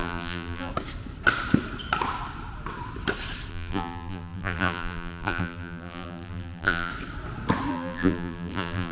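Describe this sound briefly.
Pickleball rally: sharp pops of paddles hitting the hard plastic ball and the ball bouncing on the court, coming at irregular intervals throughout, with voices murmuring in the background.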